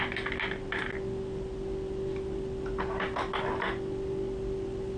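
Brass .44 Magnum cases and the reloading press clicking lightly as a case is taken from a plastic loading block and charged with powder from the press-mounted hopper: two short clusters of clicks about three seconds apart, over a steady hum.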